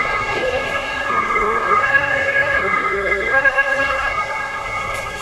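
Two-tone police siren, stepping back and forth between a high and a low note about every three-quarters of a second, over a low steady rumble.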